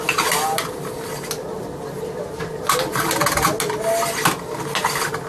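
Metal cleaning rod clicking and knocking against a rifle's barrel as a patch is run through the bore: scattered sharp clicks, the loudest about three seconds in.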